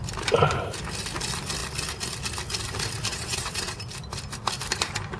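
Quick, irregular clicking and rattling of a square plastic PLCC chip socket being wobbled back and forth on a circuit board. Its partly desoldered pins tick in their holes as the socket works loose.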